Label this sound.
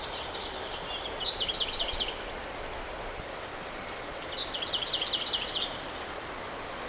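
bird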